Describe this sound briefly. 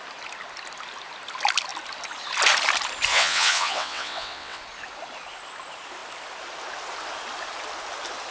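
River water running over a shallow bed.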